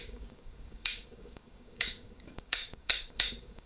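Opal flakes snapping off the edge of an opal arrowhead blank under a steel-tipped pressure flaker: about six sharp clicks, roughly a second apart at first, then quicker near the end.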